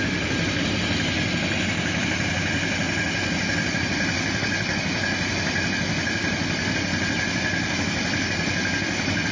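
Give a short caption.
Truck-mounted guardrail post-hole drilling machine at work.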